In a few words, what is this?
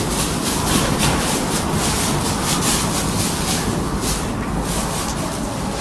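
straw rustling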